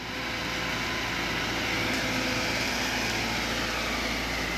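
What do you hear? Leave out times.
Sumitomo hydraulic excavator's diesel engine running steadily while it works brush.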